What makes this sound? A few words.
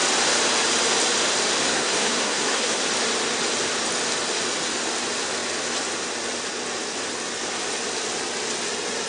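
combine harvester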